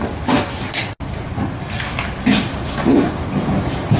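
Handling noises as twine is pulled from a ball and the jeans-wrapped torch is handled on newspaper: a few short rustles and taps, the sharpest about a second in.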